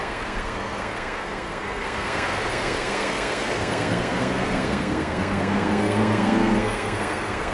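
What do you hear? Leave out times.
Steady street traffic at a city intersection.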